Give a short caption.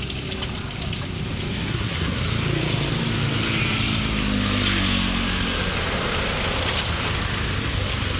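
Pieces of fruit deep-frying in a large wok of hot oil, a steady sizzle throughout. A motor vehicle engine runs low underneath.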